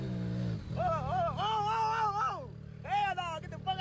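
Side-by-side UTV engine running at a low, steady drone as the machine wades slowly through deep water, with people shouting and hollering over it.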